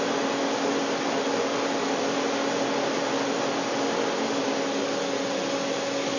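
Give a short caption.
Main spindle of a DMG Mori Sprint 42/8 CNC Swiss lathe turning at 2000 RPM with no cutting: a steady whirr with a low steady hum underneath.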